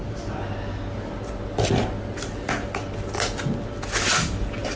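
Cardboard watch gift boxes being handled: a few light taps and clicks as boxes are picked up, turned over and set down, with a brief rustle of card about three and a half seconds in.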